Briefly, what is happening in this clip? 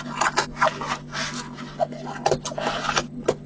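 Scissors snipping again and again through folded batting, in short irregular cuts, with the rustle of the batting being handled between snips. A steady low hum runs underneath.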